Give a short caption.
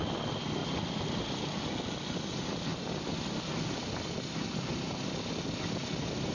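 Steady rush of wind over the microphone on a moving motorcycle, with the motorcycle's engine running underneath.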